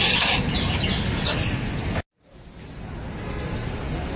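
Outdoor background noise with a few short noisy bursts, cut off abruptly about two seconds in and fading back up; small birds begin chirping near the end.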